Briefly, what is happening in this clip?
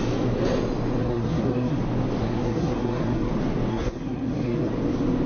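Steady low droning hum of restaurant kitchen equipment and ventilation.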